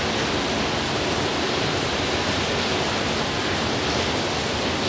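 Steady, even hiss of background noise with no distinct events in it.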